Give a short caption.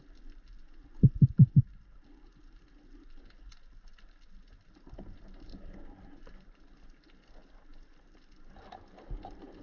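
Underwater ambience heard through an action camera's housing: a faint steady hiss with scattered clicks and crackles, and two swells of rushing water noise.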